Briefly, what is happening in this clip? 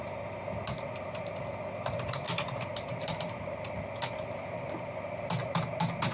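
Typing on a computer keyboard: irregular, faint key clicks.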